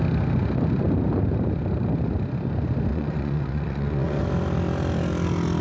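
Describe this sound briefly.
A motorcycle engine running while riding at road speed, with wind rushing over the microphone. The engine note rises and falls with the throttle.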